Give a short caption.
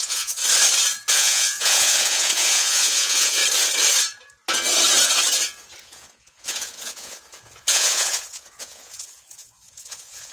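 Steel spade scooping and scraping through crushed stone gravel.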